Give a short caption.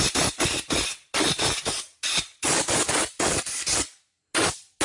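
Handheld compressed-air gun blasting into the opened CNY E900 embroidery machine to clear out the dirt that made its touch screen unresponsive.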